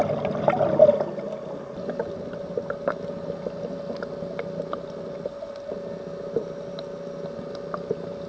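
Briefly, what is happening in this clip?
Underwater recording through a camera housing: a diver's scuba regulator exhaling, heard as four loud bursts of bubbling spread through the stretch, over a steady low hum and scattered faint clicks.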